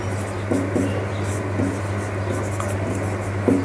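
Marker pen writing on a whiteboard: a few faint, short strokes spread through, over a steady low hum.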